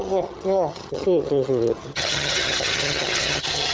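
Muffled voice sounds, then from about two seconds in a steady rush of tap water running into a plastic-lined basin, filling it for hydro dipping.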